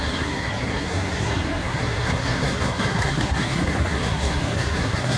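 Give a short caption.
A string of Herzog open-top freight cars rolling past close by: a steady rumble of steel wheels on rail, with clickety-clack as the trucks cross rail joints.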